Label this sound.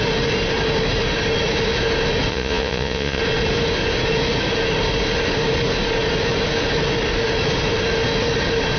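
freight train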